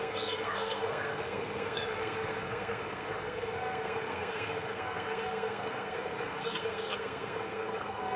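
Distant WDM-3A ALCO diesel locomotive approaching, heard as a steady drone holding one pitch, with a few short bird chirps.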